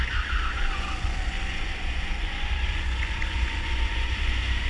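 Rental go-kart engine heard on board, its note climbing steadily as the kart accelerates out of a bend onto a straight, over a constant low rumble.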